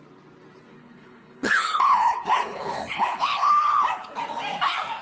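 A dog vocalising in a long run of whining, yowling calls whose pitch bends and wavers, as if talking back, starting suddenly about one and a half seconds in after a faint low hum.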